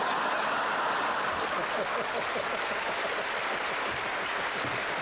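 Studio audience applauding, starting suddenly and holding steady.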